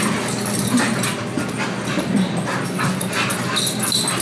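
Two pit bull-type dogs play-wrestling, giving a few short whines, with a louder stretch near the end.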